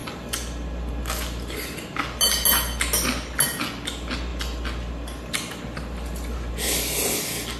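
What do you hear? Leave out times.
Eating utensils clinking and tapping against a dish at irregular moments while someone eats ramen, over a steady low hum.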